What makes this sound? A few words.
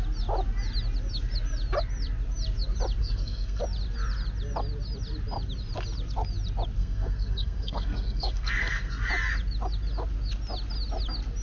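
chickens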